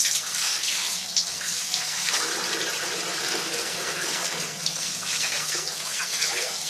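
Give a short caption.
Fresh-cut potato sticks deep-frying in hot oil in a pan: a steady sizzle with crackling bubbles.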